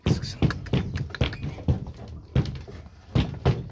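A rapid, irregular series of sharp knocks and clatter, about three a second, from one-month-old piglets pushing and squeezing between the wooden slats of their pen.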